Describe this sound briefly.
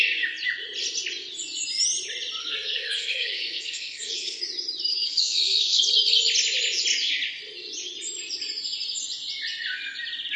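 Recorded birdsong: several songbirds chirping and trilling without a break.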